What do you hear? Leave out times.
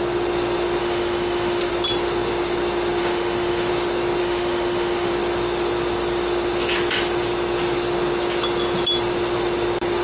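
Chopsticks clicking and tapping against small ceramic plates and a glass in scattered light clinks.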